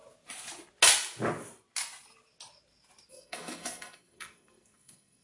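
Handling noises from hands moving a small cooling fan, its wires and the open UPS casing on a wooden table: a series of short knocks, clicks and rustles, the loudest about half a second in.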